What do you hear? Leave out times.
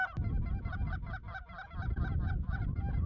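A flock of geese calling overhead.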